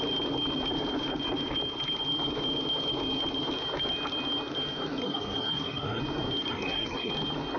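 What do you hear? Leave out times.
Mountain bike rolling downhill on a dirt trail: tyres on loose dirt and the bike rattling over bumps, with a steady high-pitched whine running throughout.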